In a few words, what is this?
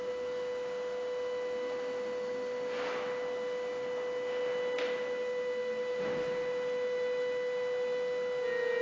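accordion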